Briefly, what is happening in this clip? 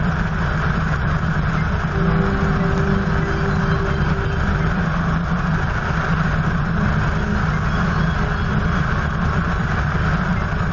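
Helicopter in flight: steady rotor and turbine drone mixed with wind rushing over a camera mounted on the outside of the nose.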